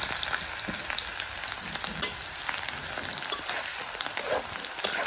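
Chopped onions frying in hot mustard oil in an aluminium kadai, freshly added: a dense, steady sizzle with scattered crackles that eases slightly over the seconds.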